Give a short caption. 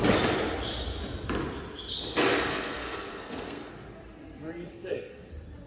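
Squash rally.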